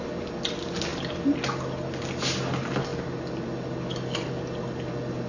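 Soft mouth sounds of drinking and eating: sips and swallows from a soda can and chewing, with a few small wet clicks, over a faint steady hum.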